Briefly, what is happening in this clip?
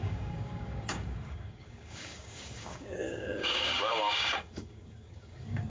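A boat's squeaky steering helm groaning in two stretches as the wheel is turned.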